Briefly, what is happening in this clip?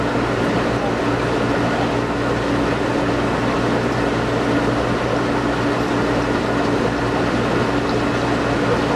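Steady mechanical hum with water noise from aquarium air pumps and filters, holding one constant low tone.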